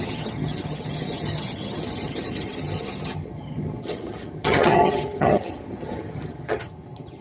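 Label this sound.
drill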